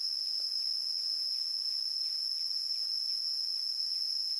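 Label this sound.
mortar and pestle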